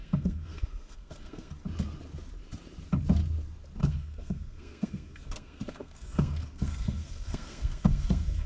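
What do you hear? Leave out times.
Wind buffeting the microphone in uneven gusts that sound like heavy breathing, mixed with footfalls and short knocks from a canoe carried overhead on a climbing trail.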